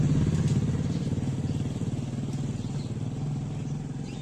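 A motorcycle engine running steadily and fading away.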